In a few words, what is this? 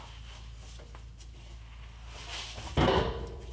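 exhaust flange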